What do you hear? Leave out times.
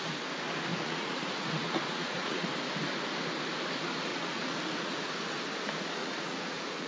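Steady rush of water from a rocky creek flowing over small cascades.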